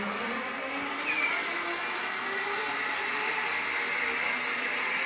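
Zipline trolley pulleys running along a steel cable as a rider slides down: a steady whirring hiss, with a faint tone rising in pitch over the first two seconds.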